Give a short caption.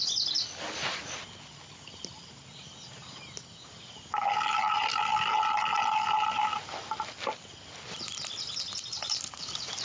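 Small birds chirping in quick high series.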